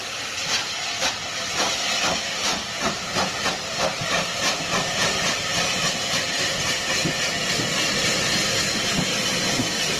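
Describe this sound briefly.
Unrebuilt Bulleid Battle of Britain class steam locomotive hissing steam from its cylinder drain cocks as it moves.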